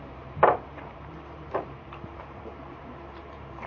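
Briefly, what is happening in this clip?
Eating and table noises: a few sharp clicks and taps.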